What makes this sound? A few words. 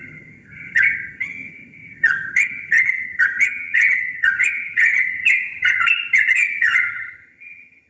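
bulbul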